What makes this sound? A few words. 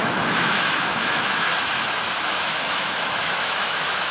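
jet engine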